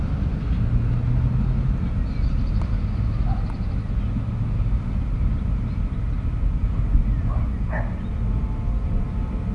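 Freight train wagons rolling past: a steady low rumble of wheels on the rails.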